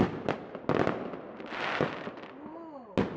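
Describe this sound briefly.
Aerial fireworks going off.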